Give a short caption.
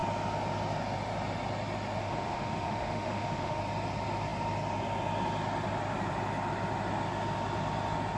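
Tractor-towed air-blast vineyard sprayer at work: the tractor engine running steadily under the rush of the sprayer's large fan blowing mist, with a steady whine from the fan.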